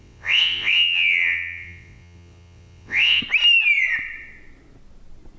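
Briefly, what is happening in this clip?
Cockatiel calling at its own reflection in a mirror.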